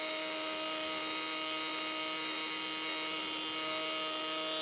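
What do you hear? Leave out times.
Engine of a Stihl KombiMotor pole hedge trimmer running at high revs. The revs dip and swoop back up several times as the throttle is eased off and opened again.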